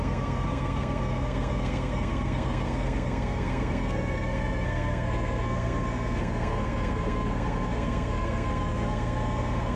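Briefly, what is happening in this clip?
John Deere 2032R compact tractor's three-cylinder diesel engine running at working speed while its 60-inch front snowblower throws deep snow, with a steady whine over the engine.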